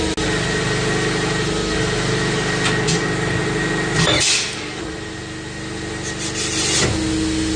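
Cylinder boring machine running with a steady motor hum, its boring bar down in a cylinder of a Ford Windsor V8 block. A knock sounds about four and a half seconds in, and the hum drops for a couple of seconds before coming back.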